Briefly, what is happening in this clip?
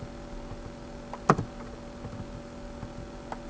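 Computer keyboard keys pressed now and then as commands are typed.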